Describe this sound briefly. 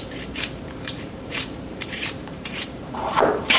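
Vegetable peeler scraping the skin off a raw potato in quick short strokes.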